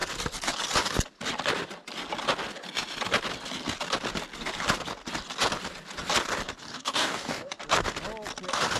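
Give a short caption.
Snowshoes crunching and crackling through packed snow with each step, an irregular run of crisp crunches that goes on throughout.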